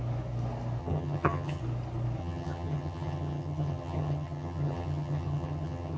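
Wet eating sounds: chewing and fingers picking at fish on a plate, over a steady low hum. A single sharp click comes about a second in.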